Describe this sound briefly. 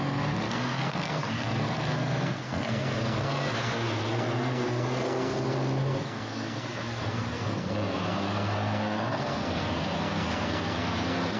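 Semi-truck diesel engines at full throttle, pulling away hard with trailers loaded to 60,000 pounds in a drag race. The engine note steps up and down several times.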